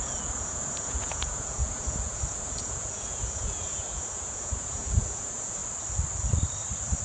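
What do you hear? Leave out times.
Steady high-pitched chorus of insects, such as crickets, singing without a break.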